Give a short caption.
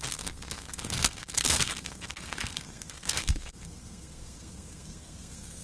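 Plastic packaging of sliced cheese crinkling and rustling as it is handled and opened.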